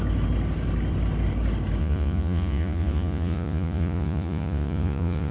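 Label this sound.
jet ski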